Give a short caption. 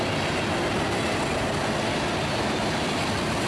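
Freight train's tank cars and covered hoppers rolling past close by: steady, loud noise of steel wheels running on the rails, unbroken throughout.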